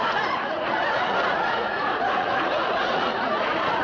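Audience laughter from many people, one long unbroken laugh.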